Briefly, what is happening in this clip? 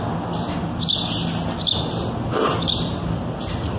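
Small sparrow chirping.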